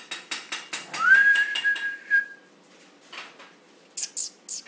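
A person whistles one note that slides up and then holds steady for about a second and a half, over a quick run of sharp clicks. Three short, very high squeaks follow near the end.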